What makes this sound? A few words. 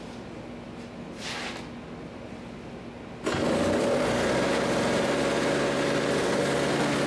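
snowblower engine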